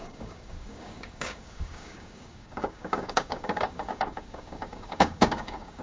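Phillips screwdriver turning out small screws from a printer's plastic panel: faint, scattered clicks and scrapes, with two sharper clicks close together about five seconds in.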